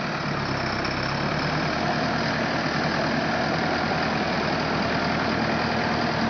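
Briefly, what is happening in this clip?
2008 Massey-Ferguson 5480 tractor's 4.9-litre four-cylinder diesel running steadily as the tractor drives past at low speed.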